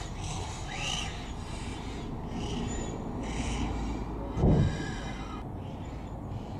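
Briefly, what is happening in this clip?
Steam locomotive BR Standard Class 4 tank 80080 working slowly with its cylinder drain cocks open.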